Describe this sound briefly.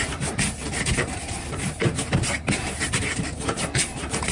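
Hands kneading yeast dough on a floured metal tray: soft, irregular pats, thuds and rubbing.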